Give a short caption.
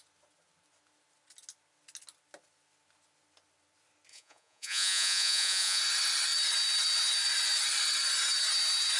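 A few short hissing sprays from a pump spray bottle misting volumizing liquid onto hair.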